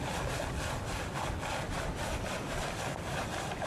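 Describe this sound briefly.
Plastic tarp crinkling and rustling as it is rubbed and shifted over a yearling horse's back.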